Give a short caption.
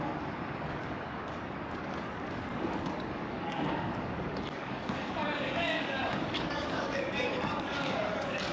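People talking and calling out over a steady background noise.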